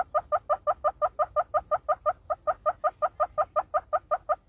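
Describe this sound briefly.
Southern red-billed hornbill calling.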